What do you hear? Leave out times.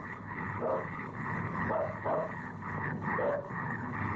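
Dog barking repeatedly in short volleys, often two or three barks close together, over a steady background hum.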